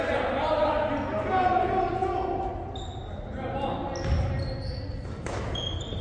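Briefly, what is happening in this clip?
A basketball bouncing and sneakers squeaking on a hardwood gym floor during a game.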